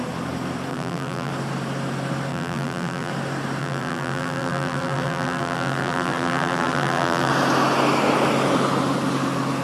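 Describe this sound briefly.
A mobile crane's engine running steadily while hoisting a load.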